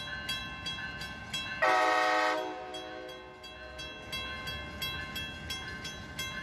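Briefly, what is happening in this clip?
Horn of a Brightline Siemens Charger SCB-40 locomotive sounding four blasts: long, long, short, long, the standard warning for a level crossing. A level-crossing bell rings steadily and rapidly under it, with the low rumble of the slowly approaching train.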